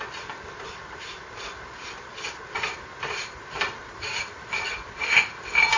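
Barrel of a Milsig Paradigm Pro paintball marker being unscrewed by hand: irregular scraping and rubbing of the threads, with light metallic clinks that come thicker toward the end.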